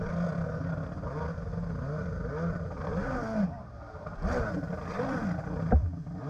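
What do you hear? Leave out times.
Stand-up jet ski engine revving up and down over and over, with water spraying and slapping around the hull.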